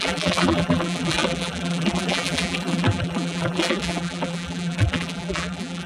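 A sheet of paper crinkling and rustling as fingers press and rub it against a turbocharger flange to mark out a gasket template. The sound is an irregular run of light crackles and taps.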